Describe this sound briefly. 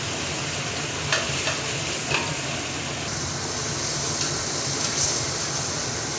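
Potatoes, onions and tomatoes sizzling steadily in hot oil while ground spices are stirred in with a spatula.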